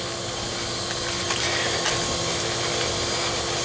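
A steady machine hum with one constant tone running under it, and a single faint click about two seconds in.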